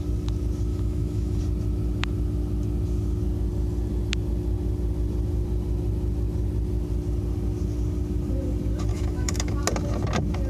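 Steady low hum and rumble, with a few light isolated clicks and, about nine and a half seconds in, a short run of plastic clicks and taps as fingers touch the refrigerator's plastic air filter housing.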